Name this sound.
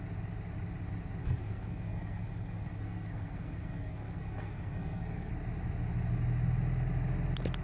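vehicle engine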